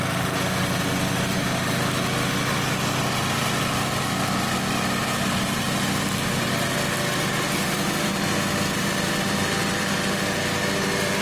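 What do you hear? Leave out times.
Front-deck ride-on lawn mower running steadily while mowing grass, its engine holding one even note.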